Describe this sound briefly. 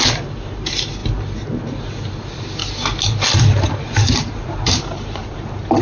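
Handling noise from a sneaker being turned over in its cardboard shoebox: scattered short rustles and taps of paper, cardboard and leather.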